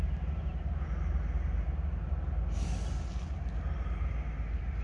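A horse blowing a short, breathy snort close to the microphone about three seconds in, over a steady low rumble on the microphone.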